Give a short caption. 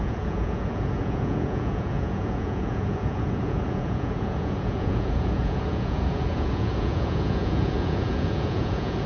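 Drone dock's air conditioner running in cooling mode, blowing cold air onto the drone battery: a steady fan-and-machine noise with a faint constant hum.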